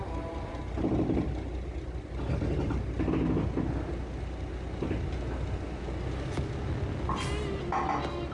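Heavy-haul tractor-trailer carrying a large excavator rolling slowly over a steel bridge: a steady low rumble with irregular metallic clanks and rattles, the sharpest ringing knocks coming in a cluster near the end.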